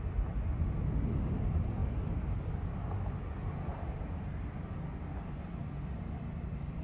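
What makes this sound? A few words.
airplane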